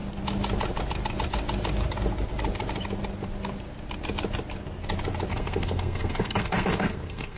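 A Logitech G303 gaming mouse shaken in the hand, rattling in fast dense clicks, with a louder flurry near the end. The rattle is a loose optical lens under the sensor that is not held down properly.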